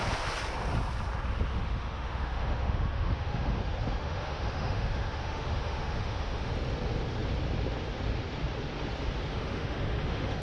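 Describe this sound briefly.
A Jeep Wrangler's front tyre splashing through a shallow creek crossing.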